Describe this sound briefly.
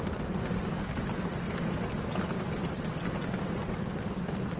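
Steady rain with many small scattered droplet ticks, a continuous even hiss that never lets up.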